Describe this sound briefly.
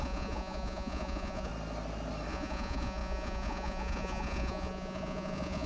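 Heavy diesel engines of a backhoe loader and a tipper truck running at idle.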